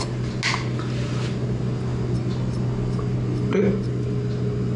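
Pepper powder shaken from a glass jar into a steel mixing bowl, a brief soft rattle about half a second in, over a steady low hum. A short murmur near four seconds.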